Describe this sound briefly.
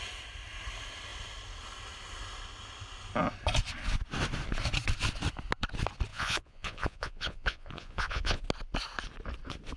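Snowboard sliding and carving down firm snow: a scraping hiss that swells and fades with each turn, with wind on the microphone.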